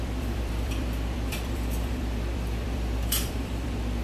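Light metallic clicks and taps as a metal hard fuel line is worked into place in the engine bay, a few faint ones and one sharper click about three seconds in, over a steady low hum.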